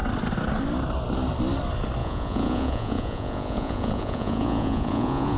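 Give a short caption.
Dirt bike engine heard on board while riding off-road trails, revving up and falling back again and again as the throttle opens and closes.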